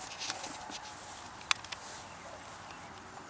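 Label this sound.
outdoor ambience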